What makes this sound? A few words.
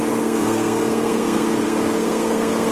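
diesel engine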